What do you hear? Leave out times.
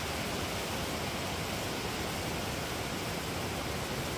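Rocky mountain creek rushing over cascades below a waterfall: a steady, loud wash of falling water.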